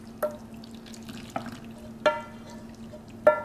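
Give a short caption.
A wooden spatula stirs saucy spaghetti in a frying pan with wet, sloppy sounds.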